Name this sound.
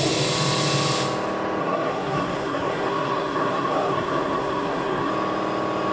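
air compressor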